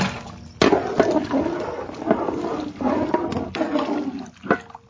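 Raw mutton pieces tipped into a large pan of hot liquid, then a big pot of gravy boiling while stirred with a wooden paddle: a steady watery bubbling and splashing, broken by a few sharp knocks.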